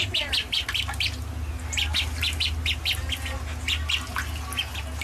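A group of week-old ducklings peeping, short high calls coming thick and fast in the first second and again about two seconds in, with scattered peeps between. A steady low hum runs underneath.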